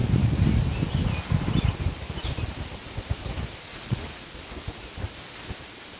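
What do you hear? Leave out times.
Outdoor ambience: scattered short, high-pitched bird chirps.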